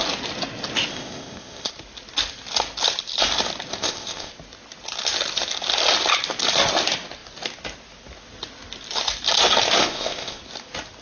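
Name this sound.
card pack wrapper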